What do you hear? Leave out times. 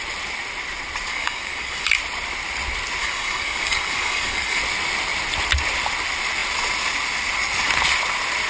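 Fast brown floodwater rushing through river rapids around a kayak.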